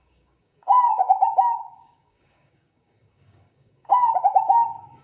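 Zebra dove cooing: two phrases about three seconds apart. Each is a strong opening coo followed by a quick run of short stuttering notes that trail off.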